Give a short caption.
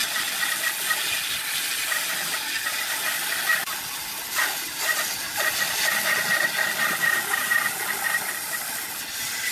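Bandsaw cutting through a thick block of wood: a steady hiss of the blade with a whine that comes and goes, swelling and easing as the wood is fed.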